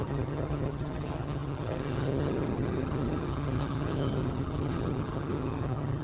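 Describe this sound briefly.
Bajaj Pulsar RS 200's single-cylinder engine running steadily at low speed in slow traffic, with road noise.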